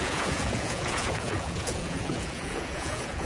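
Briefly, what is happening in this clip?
Wind and water rushing past a Windrider 17 trimaran sailing under spinnaker.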